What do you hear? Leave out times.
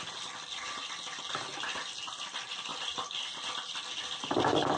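Steel spoon scooping gram flour and scraping against a small glass cup and a steel bowl, with scattered soft scrapes and clicks over a steady hiss.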